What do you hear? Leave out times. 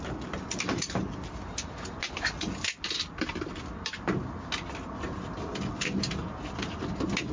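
Pruning secateurs snipping and handling woody grapevine canes: irregular sharp clicks mixed with the rustle of stems and twigs being moved.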